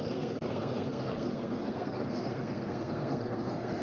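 Helicopters flying low overhead, their rotors beating steadily and loudly.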